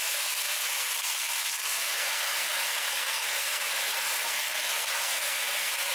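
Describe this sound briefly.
Cut seaweed (miyeok) sizzling steadily as it is stir-fried in sesame oil in a stainless steel pot.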